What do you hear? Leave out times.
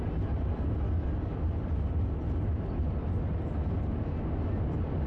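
Steady, loud rumble of an Airbus A380 heard from inside the economy cabin: the Rolls-Royce Trent 900 engines and the airflow over the fuselage, deep and unbroken, with no change in level.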